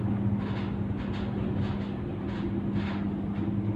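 Steady low electrical hum from a grid-tie wind-turbine inverter working under load, with an even rushing of storm wind behind it.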